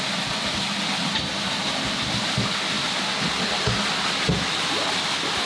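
Steady rushing of running water, with a few soft low thumps scattered through it.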